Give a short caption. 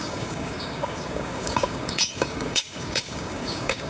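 Knife chopping garlic on a wooden chopping board.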